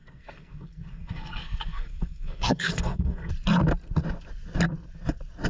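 Water splashing and sloshing around the camera as it is dipped into the sea, then several sharp knocks and splashes from fish being handled in water in the bottom of the boat, over a steady low rumble.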